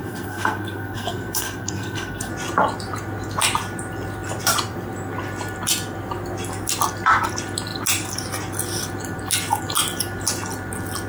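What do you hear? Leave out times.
Close-up mouth sounds of a person chewing steamed momos, with many short wet clicks and smacks scattered throughout. A steady low hum runs underneath.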